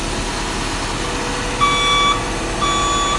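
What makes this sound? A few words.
reversing alarm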